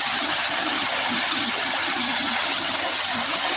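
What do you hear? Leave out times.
Water running steadily over mossy rocks in a small garden rock waterfall.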